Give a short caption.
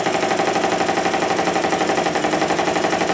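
Stuart triple-expansion model steam engine running fast on compressed air: a rapid, even stream of exhaust beats and mechanical clatter.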